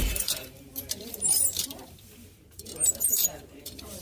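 Plastic clothes hangers clacking and rattling as they are pushed along a metal clothing rail, with a loud knock just after the start and further bursts of clicking about one and a half seconds in and around three seconds in. Voices murmur in the background.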